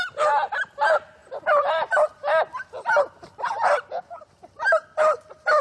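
A pack of rabbit hounds baying as they run a rabbit's scent trail, a steady string of yelping calls about three a second, with voices overlapping at times.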